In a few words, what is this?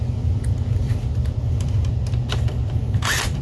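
electric screwdriver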